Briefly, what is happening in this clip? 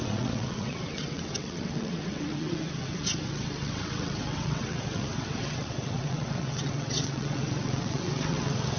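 Steady outdoor background rumble, with a few short, sharp clicks or chirps.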